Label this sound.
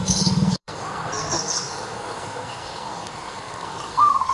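bird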